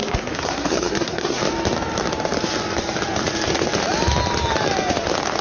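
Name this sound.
fireworks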